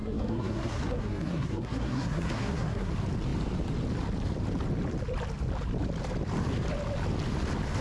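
Wind buffeting the microphone, with small waves lapping and splashing on the shoreline rocks.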